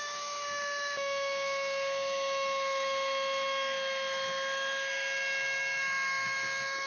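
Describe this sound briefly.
Handheld electric router running at high speed while cutting into the edge of a wooden tabletop: a loud, steady high whine whose pitch wavers briefly a few times.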